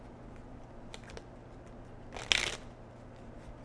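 Tarot cards being handled: a few faint taps and one short papery swish about two and a half seconds in.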